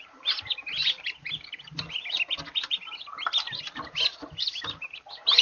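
Newly hatched ducklings peeping: many short, high peeps overlapping in a steady chatter.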